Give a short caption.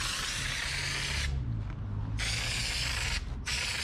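Compressed-air spray gun spraying black U-POL Raptor liner.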